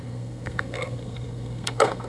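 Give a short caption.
Irregular clicks and light taps of hands handling a glossy sphere and the clear plastic pieces fitted onto it, over a steady low hum.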